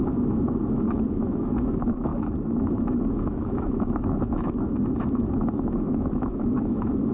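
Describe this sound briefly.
Steady rushing noise of riding a bicycle: wind on the camera's microphone mixed with tyres rolling over a paved bike path, with a few faint clicks.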